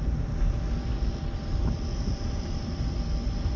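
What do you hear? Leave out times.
A car driving at a steady speed, heard from inside the cabin: a constant low rumble of engine and road noise with a faint steady engine hum.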